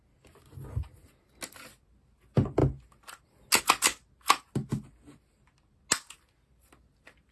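Action Army AAP-01 airsoft gas pistol being handled: about a dozen irregular sharp plastic-and-metal clicks and knocks as its magazine is taken out and set down on the mat and the pistol is worked in the hands, with a quick cluster of clicks near the middle.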